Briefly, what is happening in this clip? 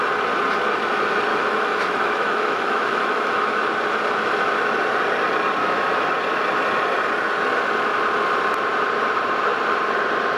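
Metal lathe running under power with a steady whine while a single-point tool takes a cut along an external Acme thread on a long, thin shaft.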